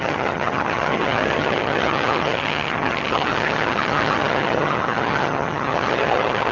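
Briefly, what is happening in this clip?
Steady, loud rush of wind across an Insta360 action camera's microphone, caused by the airflow of paragliding flight.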